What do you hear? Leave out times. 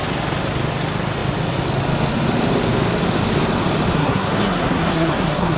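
Suzuki Satria FU motorcycle engine running steadily while riding, under a steady rush of wind and road noise.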